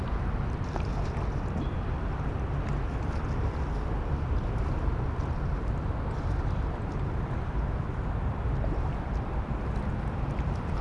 molo Audace, Trieste, Italy - sea gull
morning sea hearers / seerers
project ”silent spaces”